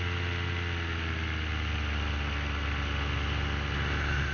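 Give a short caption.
Parajet V3 paramotor's two-stroke engine and propeller running at a steady speed.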